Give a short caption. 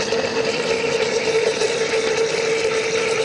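Electric blender running steadily, its motor giving a constant whine as it churns a fruit drink in a glass jar.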